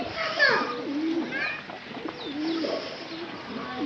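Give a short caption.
Bugti pigeons cooing: a series of low coos that rise and fall.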